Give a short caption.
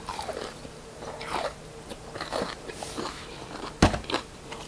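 Crunching bites and chewing of fried chicken wings, a run of small crackly clicks.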